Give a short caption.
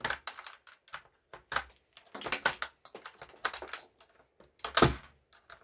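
Plastic keycaps being pried off a full-size computer keyboard and dropped onto the keyboard and tabletop: irregular clicks, snaps and light clattering in quick clusters with short pauses between them.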